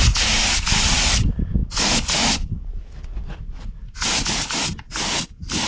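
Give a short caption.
Gravity-feed air spray gun spraying paint in short, repeated bursts of hiss as the trigger is pulled and released.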